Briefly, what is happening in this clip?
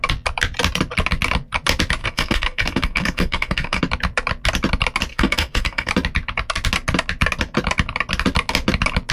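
Typing on a Gamakay TK75HE keyboard with magnetic Hall-effect switches.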